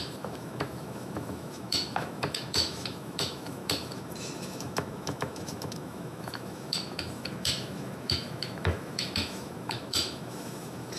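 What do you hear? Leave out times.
Wooden rolling pin rolling dough out on a wooden board: irregular sharp clicks and knocks from the pin and its handles, with soft rubbing in between.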